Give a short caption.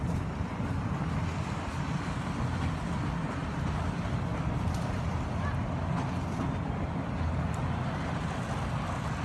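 Engine running steadily, a low even drone throughout with faint clicks over it.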